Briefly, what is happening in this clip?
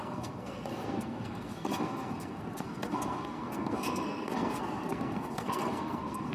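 Tennis rally.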